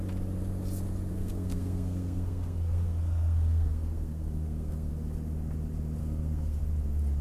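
Rally car engine and drivetrain heard from inside the cabin, running at steady revs as the car drives along; a loud, even drone that shifts slightly and swells a little about two and a half to three and a half seconds in.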